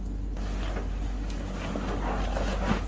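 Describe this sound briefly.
Potato slices frying in oil in a miniature steel kadai.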